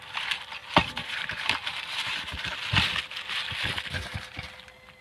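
Cardboard packaging rustling and scraping as a boxed model kit is pulled out of a corrugated shipping carton. Two sharp knocks come about a second and three seconds in.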